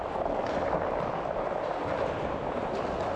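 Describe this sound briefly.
Inline hockey skate wheels rolling on plastic sport-court tiles, with sharp clacks of sticks and puck echoing in the hall now and then.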